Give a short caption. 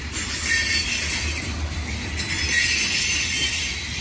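Covered hopper cars of a freight train rolling past: a steady low rumble of steel wheels on rail, broken by repeated high-pitched wheel squeals.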